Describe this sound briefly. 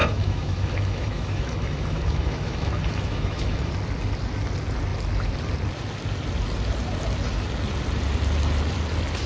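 Water poured in a thin stream onto plov rice in a kazan, a steady splashing.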